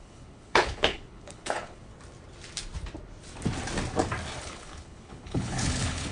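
Trading cards being handled and sorted on a tabletop: a few sharp taps about half a second in, then two longer sliding, shuffling swishes.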